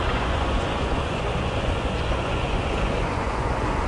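Steady outdoor background noise: a low, even rumble typical of distant city traffic, with some wind on the microphone.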